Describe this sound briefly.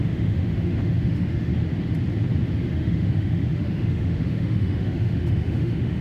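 Steady low rumble of a Boeing 787 Dreamliner's engines and airflow heard from inside the passenger cabin during the climb after takeoff.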